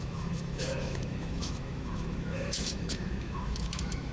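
Knife cutting into a sweet lime by hand: a few soft, scattered clicks and squishes over a steady low background hum.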